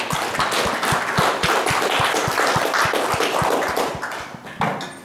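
Audience applauding: many hands clapping in a dense patter that dies away about four and a half seconds in.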